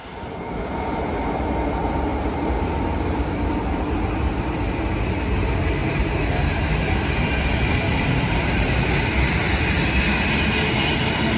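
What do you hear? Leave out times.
Passenger train of locomotive-hauled coaches rolling past along the platform.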